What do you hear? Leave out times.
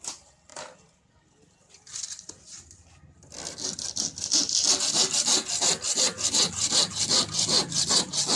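A handsaw cutting through a hollow PVC door panel in quick, even back-and-forth strokes.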